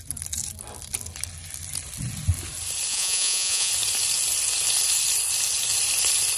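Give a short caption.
Sirloin steak frying in a pan on a portable gas camping stove.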